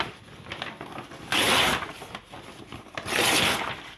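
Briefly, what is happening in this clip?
Paper being torn by hand, with irregular rips and rustling as sheets of old documents, receipts and newspaper are handled and sorted.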